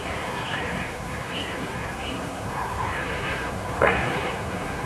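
Steady outdoor background noise with a few faint, short, high bird chirps, and a brief louder sound about four seconds in.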